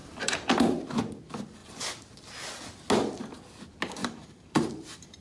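Mahindra 3016 tractor's plastic dash side panel being pushed and fitted back into place: three sharper plastic knocks among smaller clicks, with a brief scraping rub between them.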